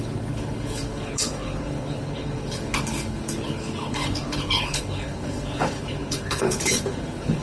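Metal spoons clinking and scraping against ceramic soup bowls while eating, in scattered sharp clinks, the loudest few coming about six and a half seconds in.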